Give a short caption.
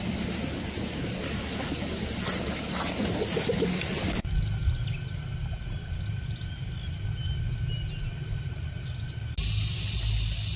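Cattle mooing: one faint moo.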